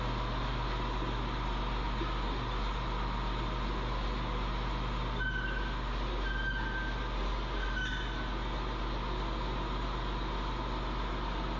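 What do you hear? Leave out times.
Diesel engine of an old piece of heavy equipment running steadily on its first run after an oil and filter change.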